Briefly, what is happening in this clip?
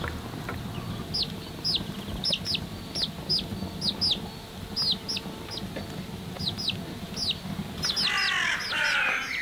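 Chicken calls.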